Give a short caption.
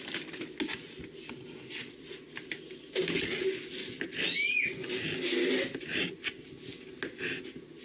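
Kitchen knife slicing turkey sausage into rounds on a wooden cutting board.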